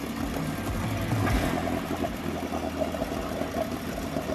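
Vintage 1959 Mercury Mark 55E two-stroke outboard with a Super Thunderbolt powerhead running with its lower unit in a water test tank, the water churning. It runs steadily, briefly louder about one and a half seconds in.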